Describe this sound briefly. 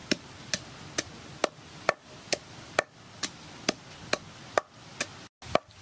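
Wooden pestle pounding young green tamarind in a wooden mortar.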